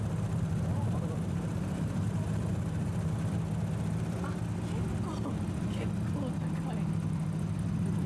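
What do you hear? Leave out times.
Vespa 946 scooter's single-cylinder engine idling steadily while the scooter stands still.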